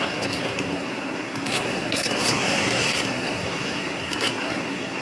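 Metal knife blade scraping and clicking against rock as it is worked into a crevice to pry out gooseneck barnacles: a few short sharp scrapes, the loudest a little over two seconds in, over a steady hiss.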